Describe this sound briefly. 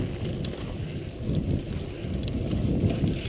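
Mountain bike riding over a rough gravel and dirt track: tyres rolling over loose stones and the bike rattling, with scattered sharp clicks over a steady low rumble.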